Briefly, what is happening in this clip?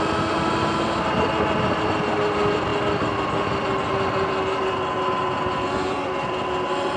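Sur-Ron electric dirt bike's motor whining as the bike rides.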